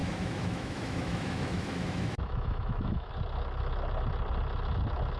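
Rushing, churning water. About two seconds in it cuts to an icebreaker working through pack ice: a low rumble with irregular low thumps.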